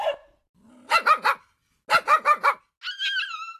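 Dog barking in quick groups of two to five sharp barks, with a short high whine that falls in pitch near the end.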